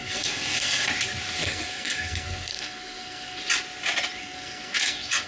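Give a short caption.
Camera shutters clicking from a DSLR with a telephoto lens, irregular single clicks and short quick runs of two or three.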